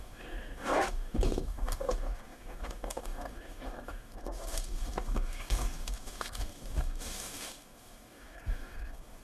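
Plastic shrink wrap being torn and crinkled off a cardboard box, with a few short rips and scattered clicks and knocks as the box is turned in the hands.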